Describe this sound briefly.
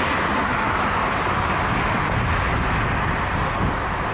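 Grade-crossing warning bell ringing rapidly.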